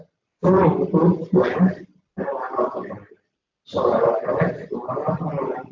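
A voice speaking in short phrases separated by brief pauses, too unclear for the speech recogniser to make out words.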